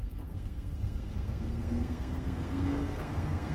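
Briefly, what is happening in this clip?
SBB Re 6/6 electric locomotive hauling a train past at low speed: a low rumble of wheels and running gear with a hum from its traction motors that grows louder as it passes.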